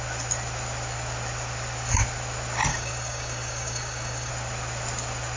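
Two sharp computer mouse clicks about three-quarters of a second apart, with a few fainter ticks, over a faint steady low hum.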